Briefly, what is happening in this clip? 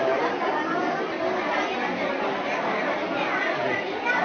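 Indistinct chatter of many voices talking over one another in a room full of schoolchildren.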